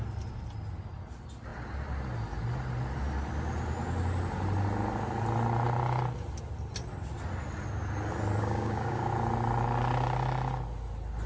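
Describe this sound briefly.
Scania 143 450's 14-litre V8 diesel heard from inside the cab, pulling through the gears. The engine note climbs in each gear and drops at each of about six gear changes, with a high whistle that rises with the revs.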